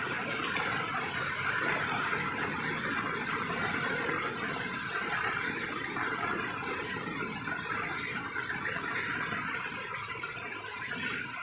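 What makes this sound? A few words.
floodwater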